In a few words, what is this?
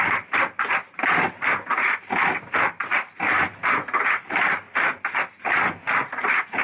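loom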